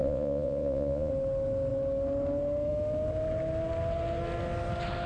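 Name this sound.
motorcycle engine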